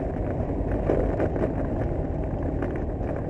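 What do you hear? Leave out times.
A light aircraft's piston engine and propeller running steadily at low, taxiing power, heard from inside the cockpit, with occasional short knocks and rattles.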